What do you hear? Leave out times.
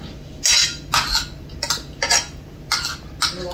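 Close-up eating sounds: a run of sharp, irregular clicks and crunches.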